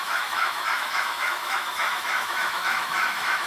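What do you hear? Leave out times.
Roco HO-scale DCC sound-decoder steam locomotive playing steady, rhythmic exhaust chuffing with steam hiss through its small onboard loudspeaker, with little bass.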